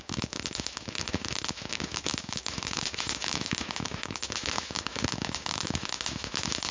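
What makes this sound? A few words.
firework fountain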